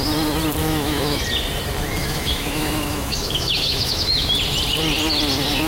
Insects in forest making noises
insects making noises when flying to flowers and doing insect things
bee, bees, bug, buzz, buzzing, field-recording, fly, flying, forest, insect, insects, nature, swarm, wasp